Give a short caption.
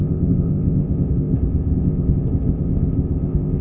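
Steady, even rumble inside the cabin of an Airbus A320-200 climbing after takeoff: engine and airflow noise heard from a window seat over the wing, with a few faint steady tones above it.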